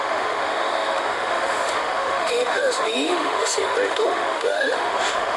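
A person's voice speaking a few words at times over a steady hiss of recording noise.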